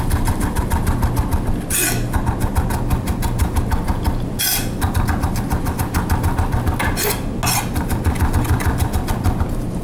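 Schmidt Bros. chef's knife rocking back and forth through minced garlic, its blade tapping on a wooden cutting board in a fast run of light knocks, several a second, with a few louder strikes.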